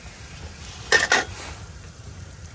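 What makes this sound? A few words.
plastic wrapper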